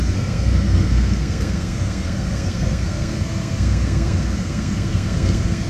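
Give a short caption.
MBTA Orange Line subway train running, heard from inside the car: a steady low rumble of wheels on rail with a faint steady hum and a few scattered knocks.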